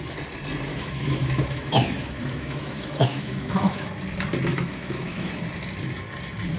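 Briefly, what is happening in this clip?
Toy Thomas & Friends engine (Spencer) running along its track, its small motor whirring steadily.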